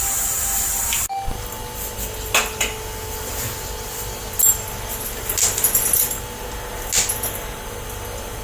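A faint steady hiss that breaks off suddenly about a second in, followed by a few sharp clinks and taps of steel kitchenware, the first one the loudest.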